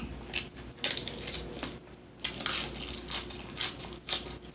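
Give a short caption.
Crisp raw cabbage leaves being torn by hand and crunched while chewing, an irregular run of crackles and crunches.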